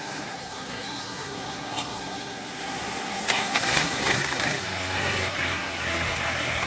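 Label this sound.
diesel engine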